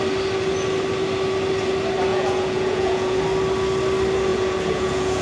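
Steady city street noise with a constant mid-pitched hum running through it.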